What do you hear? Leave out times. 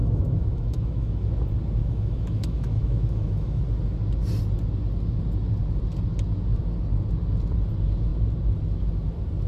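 Steady low rumble of a car's engine and tyres on a wet road, heard from inside the cabin, with a few light ticks scattered through it.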